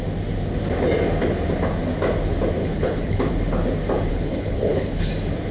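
Steady low machine hum of a small takeout shop's kitchen equipment, with scattered clicks and clatter over it.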